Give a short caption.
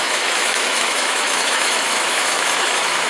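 Walk-behind snowblower engine running steadily with a buzzing hum.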